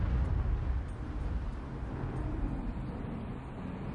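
A loud, steady low rumble of noise with no clear pitch, heaviest in the bass, easing a little over the seconds.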